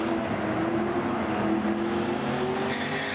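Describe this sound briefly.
Ford Lightning pickup's V8 at full throttle on a drag-strip launch, loud, its engine note climbing in pitch in several steps as it pulls away down the track. Another car runs alongside it.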